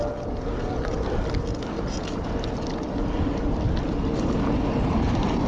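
Wind buffeting the action-camera microphone over the rumble of a gravel bike's tyres on rough, stony ground.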